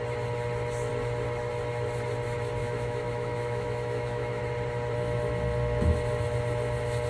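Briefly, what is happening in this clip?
A steady hum with several fixed pitches, under the soft rubbing of a cloth being wiped over finished wood.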